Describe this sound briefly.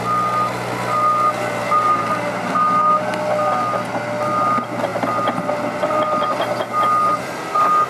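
Liebherr crawler excavator's diesel engine running steadily while it digs.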